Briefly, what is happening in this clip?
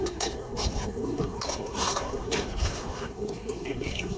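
Spiced green pani dripping and trickling through a steel strainer into a steel bowl, with scattered small clicks and taps of the metal.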